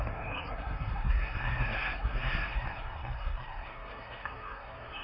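A few bird calls in the middle, over outdoor hiss and wind rumbling on the microphone.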